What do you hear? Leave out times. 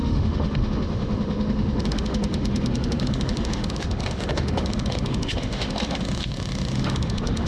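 Skiff's outboard motor running steadily at trolling speed.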